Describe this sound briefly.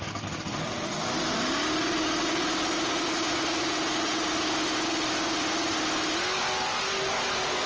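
Two small-tire drag cars' engines, one a Fox-body Mustang, revving up and held at a steady high pitch on the starting line.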